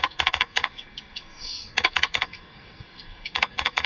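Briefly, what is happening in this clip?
Computer keyboard being typed on: four quick runs of clicking keystrokes with short pauses between them.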